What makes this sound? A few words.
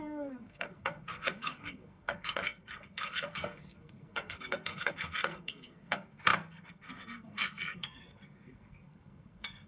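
cutlery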